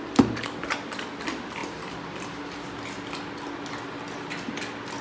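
Golden retriever puppy eating dry kibble from a stainless steel bowl: irregular crunching and small clicks of food against the metal, with one sharper knock about half a second in.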